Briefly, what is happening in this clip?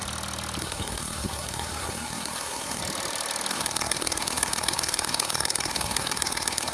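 Audi 3.0 TDI V6 diesel engine (code DDV, 210 kW) idling steadily, making the engine noise the workshop traces to excess play between the camshaft sprockets.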